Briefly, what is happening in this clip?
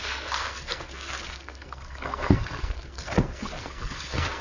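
Oars of a rowing boat dipping and splashing in river water, with irregular knocks, over a steady rumble of wind on the microphone.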